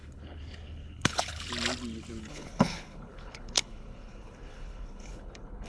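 A few sharp knocks and clicks in a small aluminum fishing boat over a low steady hum, with a brief faint voice about one and a half seconds in.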